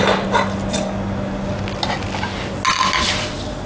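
Metal mesh strainer clanking against an aluminium pressure cooker as raw chicken pieces are tipped in: a few sharp knocks at the start, then more about three seconds in and just before the end.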